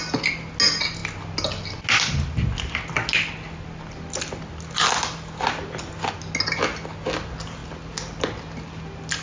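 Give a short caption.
Close-up eating sounds: irregular chewing and crunching, with occasional clinks of cutlery against dishes.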